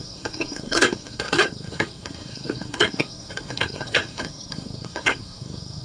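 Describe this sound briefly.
A calico cat purring close up while having her cheek scratched: a low, evenly pulsing rumble.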